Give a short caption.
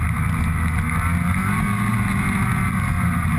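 Snowmobile engine running under way, heard up close from the sled itself, its pitch rising and falling again and again with the throttle.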